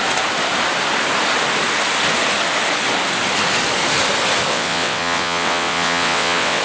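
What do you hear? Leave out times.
Ocean surf: small waves breaking and washing up a beach, a steady rushing sound.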